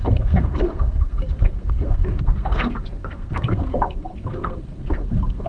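Small waves lapping and slapping irregularly against the aluminium hull of a drifting tinny, over a low rumble of wind on the microphone.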